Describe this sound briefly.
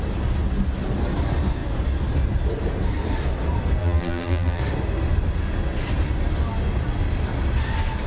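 CSX freight train cars rolling past: a steady loud rumble of steel wheels on rail, with sharp clacks scattered through it.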